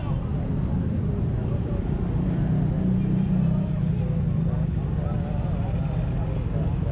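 Busy street-market ambience: a steady low traffic rumble with people talking in the background. A brief high squeak sounds about six seconds in.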